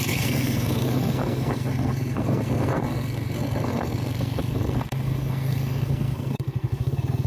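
A new Honda CG 125's single-cylinder four-stroke engine running steadily while the motorcycle is ridden at low speed. Its exhaust pulses become more distinct near the end.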